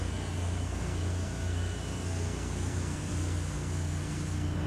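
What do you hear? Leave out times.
Charter fishing boat's engine running steadily, a loud low drone.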